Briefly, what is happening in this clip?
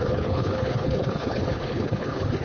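Allis-Chalmers B tractor's four-cylinder engine running steadily while towing a loaded trailer, heard from the trailer bed, with the trailer rattling and knocking along.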